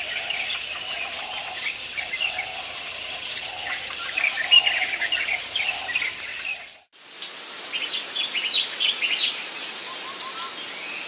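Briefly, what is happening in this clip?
Birds chirping over insects calling in short pulsed trills.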